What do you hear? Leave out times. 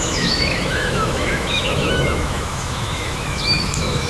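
Woodland birdsong: many small birds chirping and singing in quick, overlapping short phrases over a steady low background hum.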